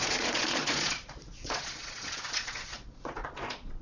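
A deck of tarot cards being riffle-shuffled by hand: a rapid crackling patter of cards falling together. It comes in three runs: about a second at the start, a longer one in the middle and a short one near the end.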